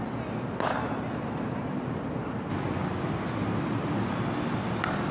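Two sharp cracks about four seconds apart over a steady outdoor background noise. The later one is a cricket bat striking the ball hard for a big, near-six hit.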